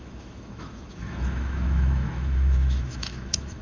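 A low rumble for about two seconds, then a few light clicks, one sharp, as a small metal fishing hook is set down on a table.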